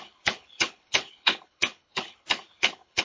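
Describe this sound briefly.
Stone pestle pounding a herb paste in a stone mortar.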